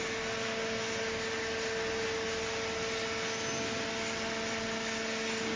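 Cardboard baler's hydraulic power unit (electric motor driving the pump) running: a steady machine hum with a strong, even low tone and its overtone over a constant rushing noise.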